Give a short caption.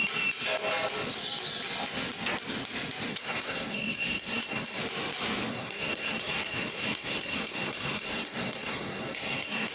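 Hand hammer striking hot steel plate over a stake in quick, steady blows, forging the flared hourglass cuff of a gauntlet.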